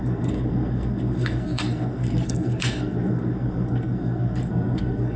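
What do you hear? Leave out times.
Roasted chestnut shells being peeled by hand, giving irregular sharp cracks and snaps as the scored shells are pulled back and broken, over a steady low hum.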